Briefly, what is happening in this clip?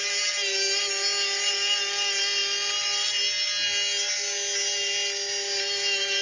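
Dremel rotary tool cutting through a threaded metal pipe: a steady high motor whine over the hiss of the cut, its pitch wavering a little.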